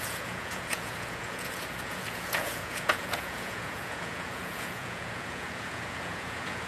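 Glossy magazine page being turned by hand: a few short paper rustles, then a sharp slap about two and a half seconds in as the page lands, over a steady low background hum.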